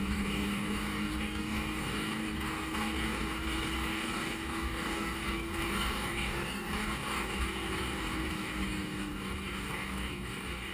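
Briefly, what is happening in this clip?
Motorcycle engine running at road speed, with wind rushing over the microphone.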